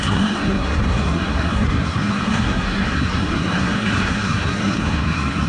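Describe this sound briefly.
Water-balanced cliff railway running, its car moving away down the track.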